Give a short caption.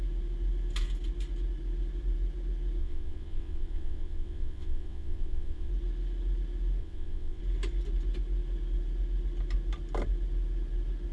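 Steady low rumble and hum of a DB Class 612 diesel multiple unit, heard from inside the passenger cabin.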